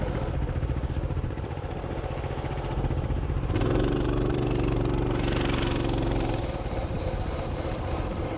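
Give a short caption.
A vehicle engine running steadily as the vehicle moves along.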